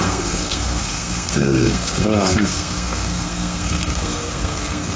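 Burger patties and chicken wings sizzling on a gas grill, with a low steady hum underneath.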